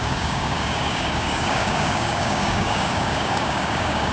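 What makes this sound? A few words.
traffic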